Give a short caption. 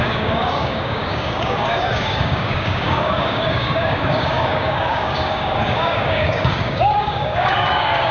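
Echoing din of a large indoor volleyball hall: many voices talking at once, with volleyballs being struck and bouncing on the hard courts.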